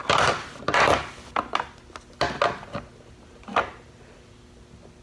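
Small plastic doll accessories being handled and set down on a glass tabletop: a run of sharp clicks and taps over the first four seconds, loudest about half a second and a second in.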